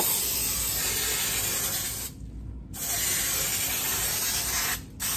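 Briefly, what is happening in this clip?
Aerosol can of Pam baking spray hissing in three long sprays.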